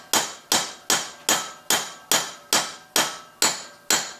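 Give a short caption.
Hammer striking a drift to tap a liquid-nitrogen-frozen phosphor bronze valve guide into a heated aluminium Ferrari 308 cylinder head.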